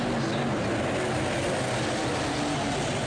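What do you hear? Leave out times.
Late model sedan race cars' V8 engines running hard around a dirt oval, several at once blending into a loud, steady drone whose pitch wavers as cars pass.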